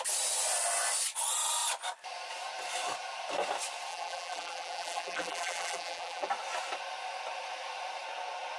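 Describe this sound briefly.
Cordless drill-driver driving screws into pine boards in two runs of short bursts, its motor whine rising and falling as each screw bites. Between and after the runs come scattered knocks and clicks.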